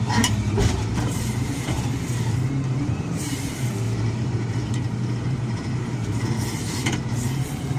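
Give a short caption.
SDLG wheel loader's diesel engine running.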